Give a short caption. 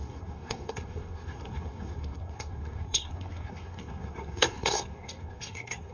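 A 12mm spanner clicking and clinking on the lower caliper bolt of a VF Commodore front brake as the bolt is undone.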